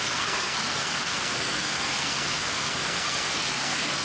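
Fountain jets arcing into a round basin, a steady splashing of water falling onto water.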